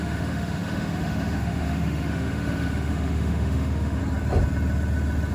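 Car engine idling steadily, with a single short knock about four and a half seconds in.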